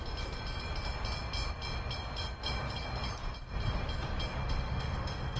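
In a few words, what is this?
diesel locomotive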